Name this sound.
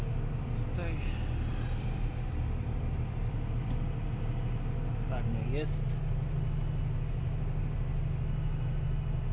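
tractor engine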